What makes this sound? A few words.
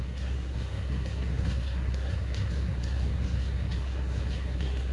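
engine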